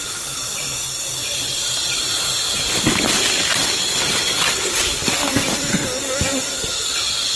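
Steady high-pitched chorus of rainforest insects, with bees buzzing close by in wavering drones. From about two and a half seconds in, scattered clicks and rustles join in.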